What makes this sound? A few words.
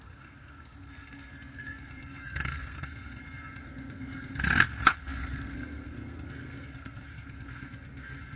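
motorcycle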